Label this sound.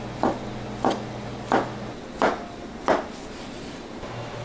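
water tap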